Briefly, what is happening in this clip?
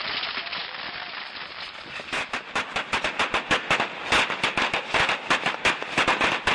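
Masses of fireworks going off.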